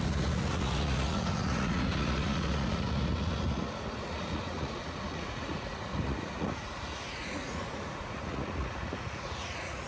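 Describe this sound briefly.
Road and traffic noise heard from a moving vehicle, a steady drone of engine and tyres with other vehicles swishing past several times.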